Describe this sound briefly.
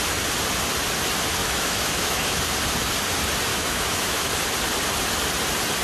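Burney Falls waterfall heard close to its base, where its spray reaches: a steady, loud, even rush of falling water.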